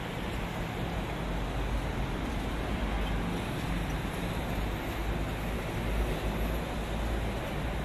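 Steady city street traffic noise: passing vehicles with a constant deep engine rumble.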